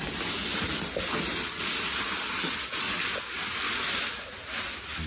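Thin plastic wrapping rustling and crinkling in rough, irregular bursts as it is pulled off a newly unboxed recliner chair.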